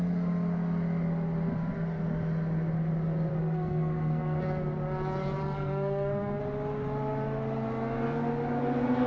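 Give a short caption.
Several racing cars' engines, heard from trackside.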